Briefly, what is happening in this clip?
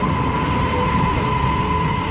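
JR Hokkaido electric train pulling into an underground station platform, wheels and running gear rumbling.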